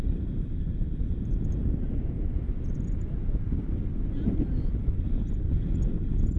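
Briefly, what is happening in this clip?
Wind rushing over the microphone of a camera on a tandem paraglider in flight: a loud, steady low rumble.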